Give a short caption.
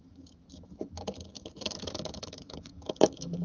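Clicks and knocks of a screwdriver and plastic parts being handled while an angle grinder's brush holders and plastic housing are put back together.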